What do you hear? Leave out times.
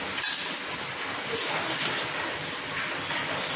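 Paratha frying in butter on a flat iron tawa, sizzling steadily.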